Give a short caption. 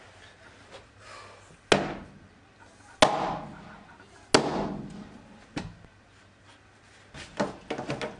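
Heavy hammer blows on a wooden block laid on a Japanese pine beam, driving a daimochi tsugi scarf joint closed.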